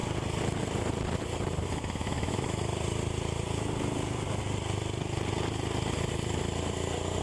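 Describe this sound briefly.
Small engines of racing lawn tractors running hard, close to the microphone, the engine note rising and falling a little as the throttle changes.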